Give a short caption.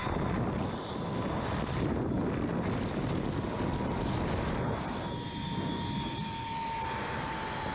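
ZipRider zipline trolley running along its steel cable: a thin whine that falls slowly in pitch through the ride, under loud wind rushing over the microphone that rises and dips.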